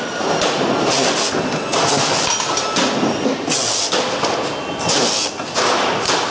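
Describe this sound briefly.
Plastic decorative trim being pried and pulled off a pachinko machine's metal frame by hand: an irregular run of cracking, clicking and clattering knocks.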